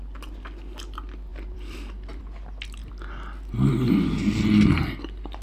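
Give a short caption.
A person chewing and biting slices of grilled pork belly: a steady run of small wet mouth clicks.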